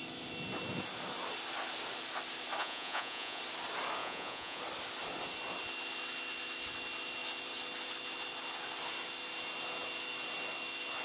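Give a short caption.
Ryobi 1700 PSI electric pressure washer starting abruptly and running steadily with a high whine, its water jet hissing as it sprays.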